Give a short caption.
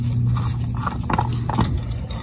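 Scrapes and clicks of the oil dipstick on a Polaris Sportsman 850 being screwed into its tube, tightened and pulled out by gloved hands to check the oil level, over a low steady hum.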